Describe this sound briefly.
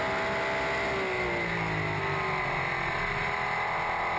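Super sprint race car's engine, heard from inside the open cockpit, revving up and down repeatedly as it laps the oval.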